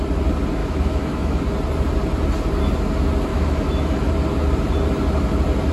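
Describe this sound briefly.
A 2013 Eldorado National Axess transit bus heard from inside while riding: a steady engine and road drone.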